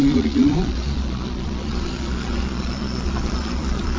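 Car engine running steadily at low speed, heard inside the cabin as a constant low hum and rumble; a man's voice is heard briefly at the start.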